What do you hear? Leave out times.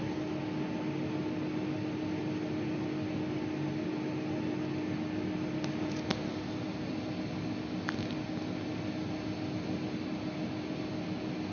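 A steady machine hum with a constant low tone.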